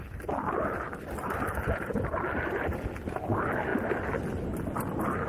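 Electric unicycle riding along a dirt trail: wind rushing over the microphone and tyre noise, with a motor whine that shifts pitch up and down a few times as the speed changes.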